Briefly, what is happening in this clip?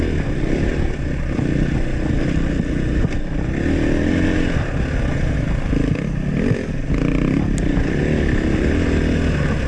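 KTM 500 EXC-F single-cylinder four-stroke dirt bike engine running under throttle on a rough trail, with rattling and scraping from the bike over the ground.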